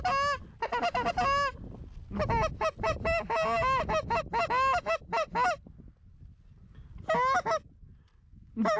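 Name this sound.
goose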